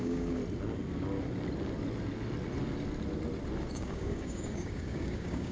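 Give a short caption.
Old Japanese motorcycle engines running, their revs rising and falling in short swells.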